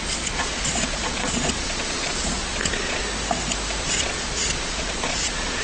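A knife scraping cane off the tip of an unfinished double reed for a shawm: faint scratching strokes with a few small ticks, as thick cane is taken off a reed still far too stiff to sound.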